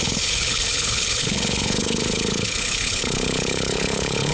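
Traxxas Nitro Rustler's 2.5 nitro engine running loudly just after being fired up for the first time in three months, still in break-in. Its pitched note comes and goes in bursts about every second and a half.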